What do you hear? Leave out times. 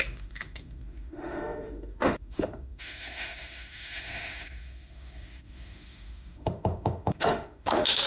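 Close-up kitchen handling sounds while ingredients go into a plastic Nutribullet blender cup: sharp clicks, knocks and quick clusters of clatter from the cup and containers.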